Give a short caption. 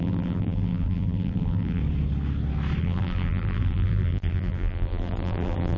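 Radial engines of North American T-6 Texan trainers running at high power on the takeoff roll, a loud steady drone with a buzzy pitched tone.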